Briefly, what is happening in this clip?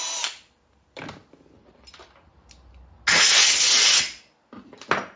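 Cordless pistol drill power-tapping threads into small aluminium parts.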